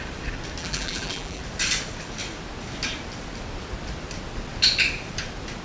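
A dog's claws clicking and scuffing on a hardwood floor as it runs out to fetch a ball and trots back, with a few louder scuffs about one and a half seconds in and again near the end.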